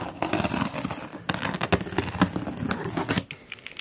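Utility knife cutting along the packing tape on a cardboard box, the tape tearing and crinkling with many small scratchy clicks, dying away about three and a half seconds in.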